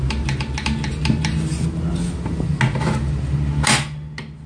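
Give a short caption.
Handling of a full-metal replica rifle.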